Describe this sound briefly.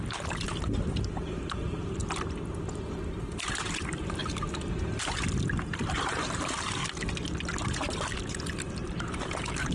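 Muddy water sloshing and splashing in a plastic bucket as a hand moves among live snakehead fish, in irregular splashes.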